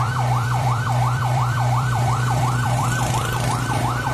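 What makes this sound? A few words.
siren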